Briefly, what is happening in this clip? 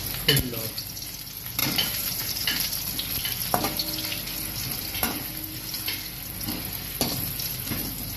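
Potato wedges sizzling in hot oil in a metal kadai, turned with a flat metal spatula that scrapes and knocks against the pan now and then.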